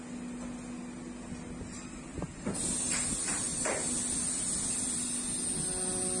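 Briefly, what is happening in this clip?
A PCB solder-mask UV exposure unit running an exposure cycle.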